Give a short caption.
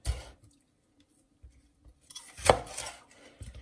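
Kitchen knife chopping vegetables: uneven single chops.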